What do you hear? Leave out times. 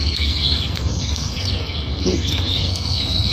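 Small songbirds chirping and twittering without a break, a busy run of high wavering calls, with a few sharp clicks from snail shells being handled.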